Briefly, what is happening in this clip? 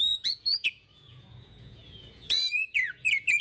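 Oriental magpie-robin (kacer) singing: three long, loud bouts of rapid, varied whistles and chattering notes, with softer twittering in the pauses between.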